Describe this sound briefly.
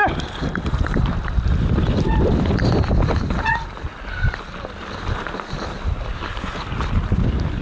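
Mountain bike riding down a rough dirt singletrack: a continuous low tyre rumble with frequent sharp rattles and knocks from the bike, and wind on the microphone.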